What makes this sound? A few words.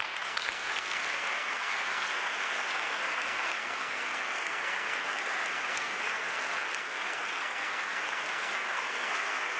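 applause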